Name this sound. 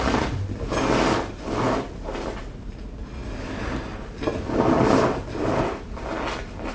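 cornstarch paste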